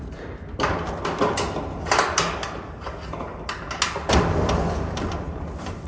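Handling noise of irrigation pipe being worked into place along a greenhouse gutter: irregular knocks and clatter with rustling, starting about half a second in. The sharpest knocks fall in the middle of the stretch, and the noise eases off near the end.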